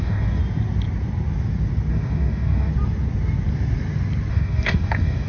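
Steady low outdoor background rumble, with a few faint clicks about a second in and near five seconds.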